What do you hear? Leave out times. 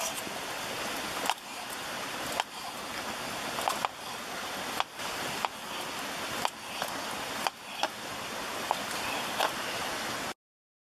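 Steady rushing outdoor background noise.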